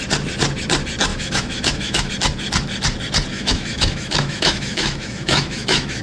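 Chef's knife rapidly chopping kimchi on a wooden cutting board, mincing it fine. Quick, even strokes, about five a second, each blade hitting the board.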